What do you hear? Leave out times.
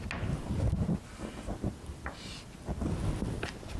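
Chalk scratching and tapping on a blackboard as a circuit diagram is drawn, in short irregular strokes and taps.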